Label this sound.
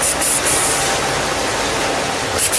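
cat eating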